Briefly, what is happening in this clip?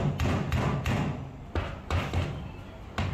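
A hand tool knocking repeatedly on the metal of a Hinota CG435 brush cutter engine during disassembly: a few light clicks.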